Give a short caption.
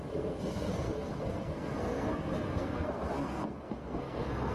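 Diesel multiple-unit train approaching and running past over the level crossing.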